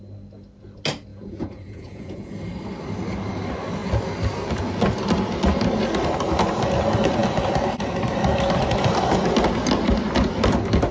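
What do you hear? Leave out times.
O gauge model locomotive running on track: the small electric motor whirs and the wheels click over rail joints and points.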